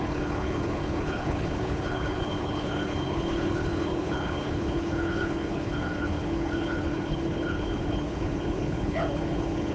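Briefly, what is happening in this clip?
Steady drone of a Boeing 747-400F's four turbofan engines at taxi power, heard from a distance, with a constant low hum.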